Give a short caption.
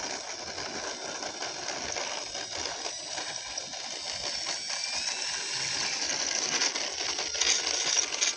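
RC model biplane taxiing on a dirt strip, its motor and propeller running at low throttle and growing steadily louder as it approaches.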